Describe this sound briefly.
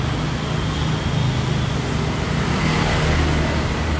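Road traffic noise.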